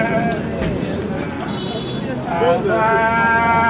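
Infant crying in several wavering, high-pitched wails, the strongest and longest over the last second and a half.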